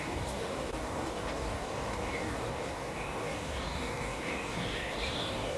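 Steady outdoor background hum with faint, high bird chirps and twitters scattered through it, more of them in the second half.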